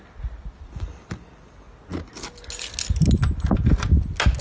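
A bunch of keys jangling and clicking as the ignition key is pushed into the scooter's ignition lock and turned. Faint scattered clicks at first, then a quick flurry of clicks and knocks about two and a half seconds in.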